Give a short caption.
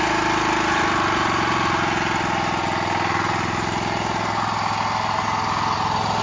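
Freshly rebuilt Honda GX390 13 hp single-cylinder four-stroke engine, running without its air cleaner.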